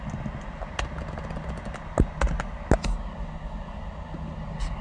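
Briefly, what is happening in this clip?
Typing on a computer keyboard: scattered light key clicks.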